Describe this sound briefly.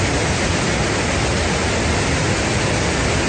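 Whitewater river rapids and a broad waterfall rushing, a steady, unbroken roar of water.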